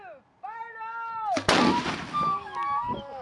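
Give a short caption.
A black powder mortar firing a bowling ball.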